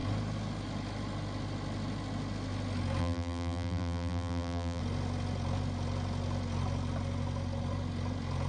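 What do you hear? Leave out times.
Diesel engine of a JCB 3DX Xtra backhoe loader running steadily as the machine works its hydraulic arms while bogged down in deep mud.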